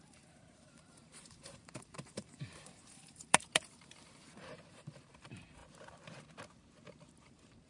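Wet mud being handled and packed by gloved hands while plastic crates are set and pushed into it, with soft squelches and small knocks. Two sharp clicks, close together, about halfway through.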